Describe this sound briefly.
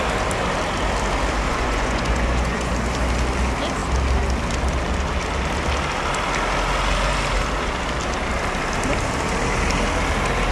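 Steady outdoor street background noise: an even hiss with a low rumble underneath, and no distinct events.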